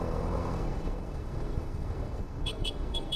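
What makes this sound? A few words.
motorcycle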